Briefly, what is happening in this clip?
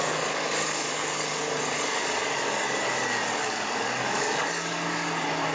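Turbocharged Farmall farm-stock tractor's diesel engine running under heavy load as it pulls a weight-transfer sled down the track.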